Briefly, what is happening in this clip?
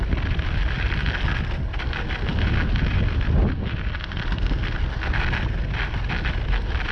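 Tyres crackling and crunching steadily over a thin layer of snow on a paved path, with wind rumbling on the microphone.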